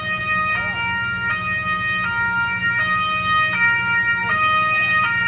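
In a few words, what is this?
police siren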